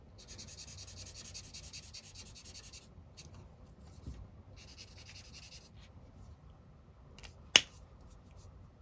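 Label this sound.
marker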